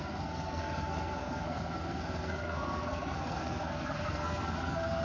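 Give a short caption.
Distant CC201 diesel-electric locomotive approaching with its train, the diesel engine running as a steady low hum that slowly grows louder, with a few faint steady whines above it.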